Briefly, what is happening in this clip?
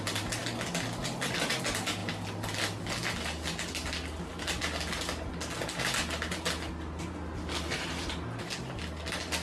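Light crinkling and crackling of small plastic sachets of instant fake-snow powder being handled and opened, an irregular string of small ticks over a low steady hum.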